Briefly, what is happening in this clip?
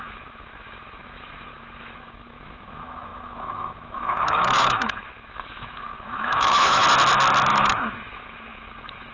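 Jet ski engine running steadily under way at speed, with four loud bursts of rushing water as spray and wave slaps hit the hull and the camera.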